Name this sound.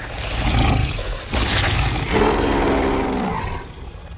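creature roar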